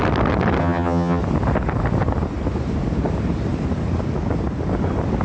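Loud wind buffeting the microphone on the deck of a moving cruise boat: a dense, low rushing noise whose higher hiss eases after about two seconds.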